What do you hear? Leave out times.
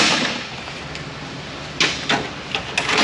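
Knocks and clacks of telecom circuit cards and their parts being handled and pulled from a Nortel PBX card shelf.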